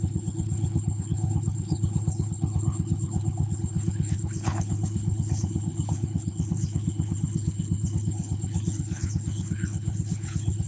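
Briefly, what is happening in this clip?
A small engine running steadily with a fast, even putter and a low hum that holds the same pace throughout.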